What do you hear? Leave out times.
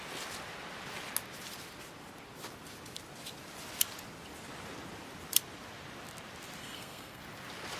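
Steady background noise with a few brief, sharp clicks, about three, spread through it.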